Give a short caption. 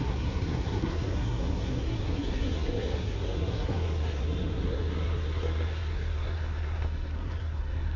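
Sport motorcycle engine running while being ridden, heard from an onboard camera with a steady rush of wind and road noise.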